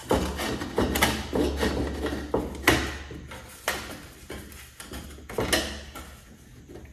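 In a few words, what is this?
handling noise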